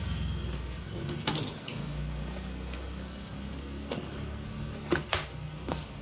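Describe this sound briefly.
Cleaver knives chopping through soft blocks onto wooden and plastic cutting boards.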